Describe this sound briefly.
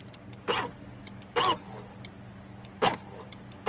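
Converted paper shredder run in short pulses, its cutters chewing small failed 3D-printed plastic parts.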